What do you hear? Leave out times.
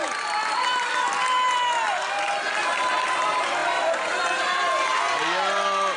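A large crowd cheering and shouting, many voices over one another, with some clapping.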